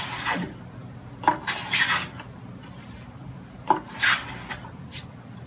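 Short rasping strokes of a small hand plane along the edge of a hardwood panel, rounding over the edge radius. There are three clear strokes, each starting with a light tap and ending in a brief swish, plus a short fourth near the end.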